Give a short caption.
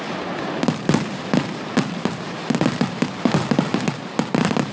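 Aerial fireworks display in its finale.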